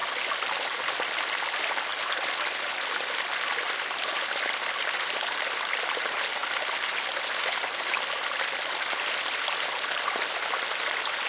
Stream in a dirt road
Another small stream at night in the interior of Minas Gerais, Brazil.
ambient, bird, birds, brazil, cachoeiras, countryside, field-recording, forest, minas-gerais, morning, nature, rain, rio-acima, river, waterfall